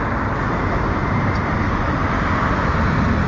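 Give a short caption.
Steady road and traffic noise heard from a moving bicycle on a city street.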